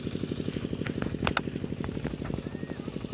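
A small engine idling, with a steady fast low pulse of about eight or nine beats a second. A few faint clicks come near the middle, and a short chirp about two seconds in.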